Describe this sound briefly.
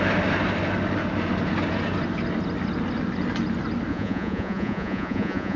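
A large flock of domestic ducks quacking and chattering continuously as they feed in water.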